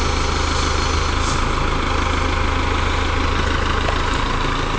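A Matbro Teleshift telehandler and a bulk grain lorry running steadily while oats are tipped from the loader bucket into the trailer. A brief louder bump about three and a half seconds in.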